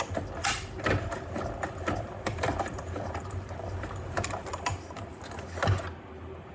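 Hand-cranked Stampin' Up! Cut & Emboss die-cutting machine being turned, rolling a stack of cutting plates through its rollers with irregular clicks and creaks. A louder clack comes about five and a half seconds in.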